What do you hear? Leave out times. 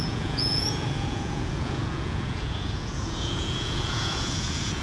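Steady street traffic: motorbikes and cars running past with a constant low engine rumble.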